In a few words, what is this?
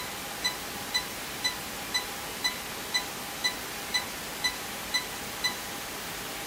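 test tone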